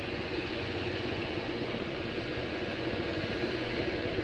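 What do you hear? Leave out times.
Helicopter flying overhead: a steady drone of rotor and engine.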